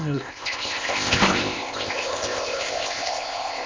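Water poured over a dog's head and splashing into a bathtub, a steady rush starting about a second in. A short low voice sound comes just before it.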